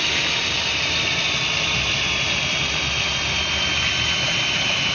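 Cordless drill running steadily, spinning a drain-cleaning flex shaft inside its sheath down a terracotta sewer pipe: a continuous whir with a faint high whine. The drill's battery is tired, which may be why the shaft is not spinning as fast as usual.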